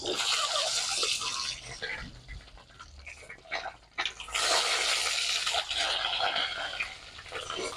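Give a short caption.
Peeled boiled eggs frying in hot oil in a kadai (wok), a loud sizzle with small crackles and clicks.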